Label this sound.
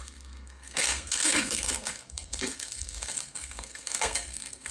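packaging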